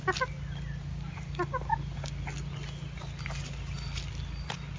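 Booted bantam hens (Sabelpoots) clucking softly in two short runs, about half a second in and again about two seconds in. Faint scratching and rustling come from them dustbathing in the dry dirt.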